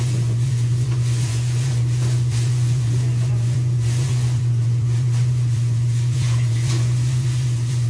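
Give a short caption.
A steady low droning hum with a light hiss over it, unchanging in level.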